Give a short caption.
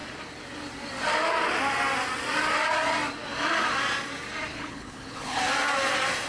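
Quadcopter with four brushless motors (Avroto 770kv on a 4S pack) whining in flight.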